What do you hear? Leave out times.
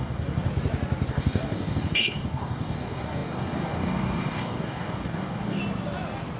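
Street procession noise.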